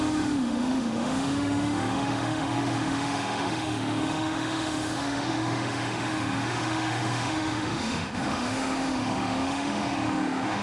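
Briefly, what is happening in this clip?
Fastech big-block V8 of a Mazda mega mud truck running hard under load.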